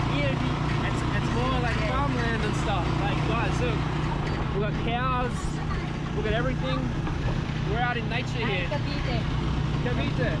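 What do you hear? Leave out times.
Indistinct voices over a steady low drone of vehicle traffic.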